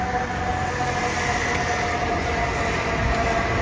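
A fire engine's emergency warning sounding one long, steady, horn-like tone with several overtones, sinking slightly in pitch near the end, over the low rumble of city traffic.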